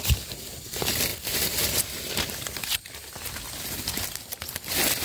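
Dry leaf litter and twigs rustling and crackling in forest undergrowth, with scattered small snaps and clicks as brush is pushed aside and handled, a little louder near the end.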